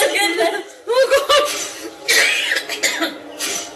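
People laughing in short repeated bursts, with a sharp cough-like burst a little after two seconds in.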